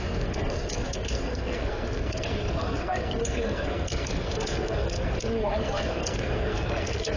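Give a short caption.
Balisong (butterfly knife) being flipped.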